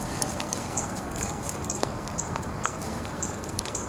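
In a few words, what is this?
chirping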